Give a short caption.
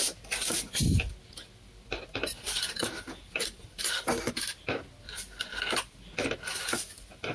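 Irregular clicks, taps and short crinkling scrapes of small hard objects or plastic being handled.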